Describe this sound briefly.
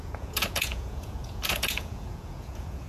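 Merritt index typewriter printing characters one at a time.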